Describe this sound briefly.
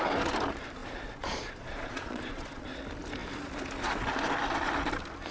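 Mountain bike descending a dirt singletrack: tyres rolling and crunching over dirt and gravel, the bike rattling over bumps, and the rear hub's freewheel ticking while coasting, over a low rumble of wind on the microphone. Three louder rushes of noise stand out.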